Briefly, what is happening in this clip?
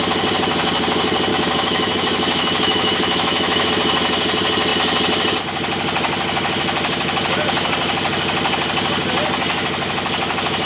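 Sawmill band saw machinery running steadily, belt-driven, with a rapid even pulsing and a steady whine.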